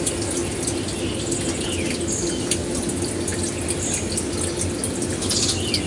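A steady low machine hum, with faint light ticks scattered over it.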